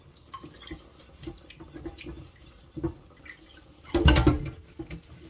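Washing at a kitchen sink: water splashing and dripping, with small clinks and knocks of things being handled in the basin and one louder clatter about three and a half seconds in.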